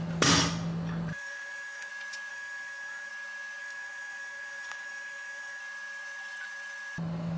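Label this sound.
dumbbell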